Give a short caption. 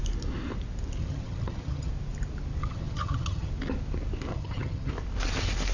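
A man chewing a forkful of thin-crust pizza: faint soft chewing with small scattered clicks.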